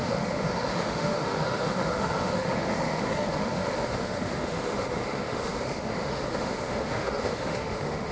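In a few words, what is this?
gas torch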